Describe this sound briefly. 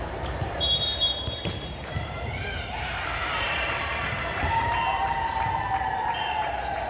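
Busy gymnasium during volleyball play: scattered ball hits and bounces on the hardwood floor and voices calling out, echoing in the large hall over a steady low rumble.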